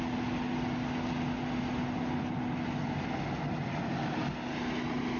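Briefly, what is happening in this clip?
John Deere 850K crawler dozer working close by, its diesel engine running steadily under load as the blade pushes sand. The engine note holds steady.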